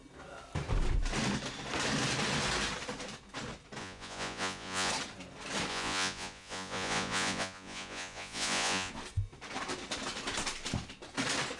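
Plastic Nerf blasters clattering, scraping and knocking against one another as a hand rummages through a heap of them, with a sharp knock about eight and a half seconds in.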